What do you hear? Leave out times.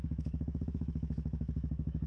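ATV engine running steadily under load as the quad wades through deep water. Water is pushed aside at its wheels and body.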